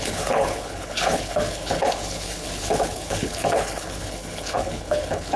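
Wooden spatula stirring and scraping thick mushroom masala in an aluminium pressure cooker, faint irregular strokes about one or two a second, over a light sizzle of the masala frying.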